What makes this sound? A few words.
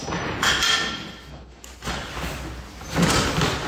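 dog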